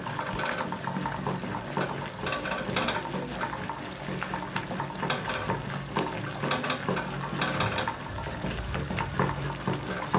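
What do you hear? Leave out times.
Wooden churning stick spun back and forth between the palms in a steel pot of cooking stinging-nettle (sisnu) soup, clicking and knocking irregularly against the pot as the thick soup churns and bubbles.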